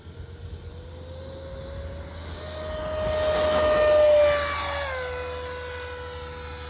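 Freewing F5 Tiger RC jet's 12-blade electric ducted fan whining on the takeoff run, rising in pitch and loudness, loudest about four and a half seconds in, then dropping slightly in pitch and fading a little as the jet climbs away. It sounds weird and sickly, which the owner puts down to the 12-blade fan not suiting the motor.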